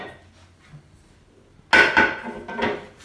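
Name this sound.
metal parts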